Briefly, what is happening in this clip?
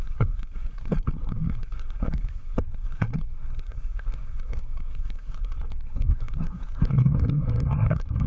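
Wind buffeting an action camera's microphone.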